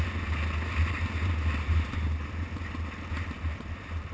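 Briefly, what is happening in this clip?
Motorcycle running along a gravel road, heard from a camera mounted on the bike, with a steady low rumble.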